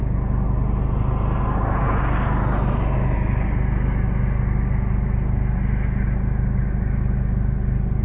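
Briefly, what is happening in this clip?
Steady low rumble of road traffic outdoors.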